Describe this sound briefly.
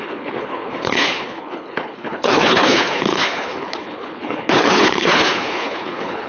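Kung Fu Master firework barrage cake firing: shots launch and burst in rapid succession.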